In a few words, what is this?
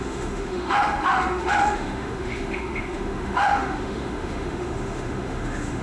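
dog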